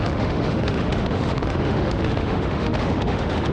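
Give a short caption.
Steady wind rushing over a microphone mounted on the hood of a moving car, mixed with the car's road and engine noise.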